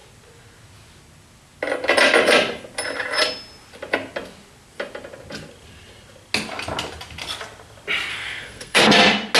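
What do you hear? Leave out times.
Steel leaves of a 1962 Dodge D100 front leaf-spring pack being restacked by hand on a wooden bench.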